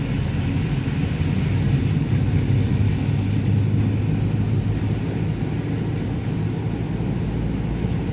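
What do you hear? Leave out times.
Steady in-cabin noise of a car driving: a low engine hum under the hiss of tyres on wet asphalt.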